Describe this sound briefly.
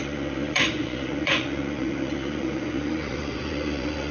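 Komatsu PC75UU mini excavator's diesel engine running steadily.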